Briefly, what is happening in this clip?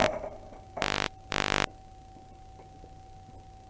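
A privacy curtain drawn along its ceiling track.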